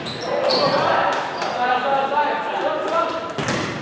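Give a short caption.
Volleyball rally in a gymnasium: sharp hits of the ball, brief sneaker squeaks on the court floor and players calling out.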